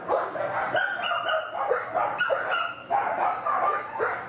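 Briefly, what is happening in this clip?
Many kennelled shelter dogs barking at once, a dense, overlapping din that eases off briefly a few times.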